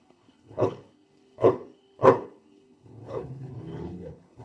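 Dogue de Bordeaux barking three times in short sharp barks, then a longer low growl that sounds like a bear.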